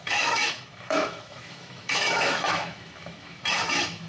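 A metal spoon stirring thick chicken masala in a metal pot, mixing in ground pepper as the curry finishes: four scraping strokes about a second and a half apart, the second one starting with a sharp clink of spoon on pot.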